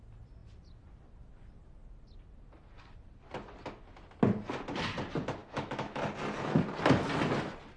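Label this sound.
thumps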